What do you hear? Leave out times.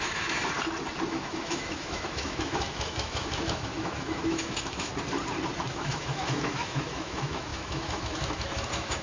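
Miniature steam traction engines and a small steam roller running past one after another, their exhaust chuffing and their works clicking in a steady stream, with people talking nearby.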